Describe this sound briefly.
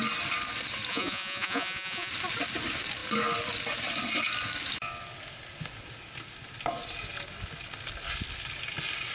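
Chopped onion and green chilies sizzling loudly as they hit the hot fat in a large aluminium pot, frying while a metal ladle stirs and clinks against the pot.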